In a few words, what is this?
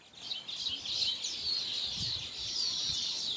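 birds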